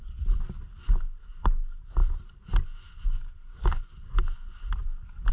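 Footsteps of a person walking at a steady pace, about two steps a second, each step a dull thump with a light knock.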